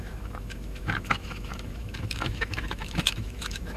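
RS-14 multimeter's plastic case being opened by hand: a scatter of small plastic clicks and ticks as the case halves come apart, with a sharper click near the end.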